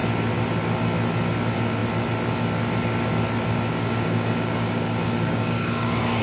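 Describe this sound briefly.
Outdoor air-conditioning condenser unit running.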